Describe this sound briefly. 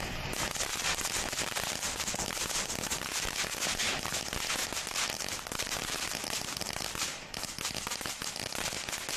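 Weco Domino ground fountain burning.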